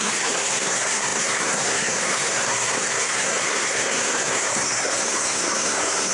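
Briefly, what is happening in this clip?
Water pouring out of a kiddie pool over its pushed-down wall and onto the grass, a steady rushing splash.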